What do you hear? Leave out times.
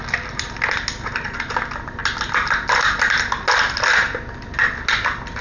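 Clear plastic packaging crackling and clicking as a wrestling action figure is worked free of its plastic tray by hand.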